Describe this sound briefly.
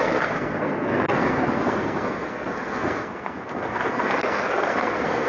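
Wind rushing over the camera's microphone during a fast downhill ski run, mixed with telemark skis hissing and scraping over groomed snow.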